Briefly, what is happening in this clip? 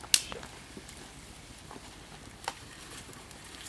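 Mostly quiet.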